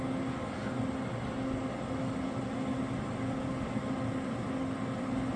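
Desktop PC running under full load, its cooling fans and AIO liquid cooler giving a steady whir with a low hum that wavers in and out.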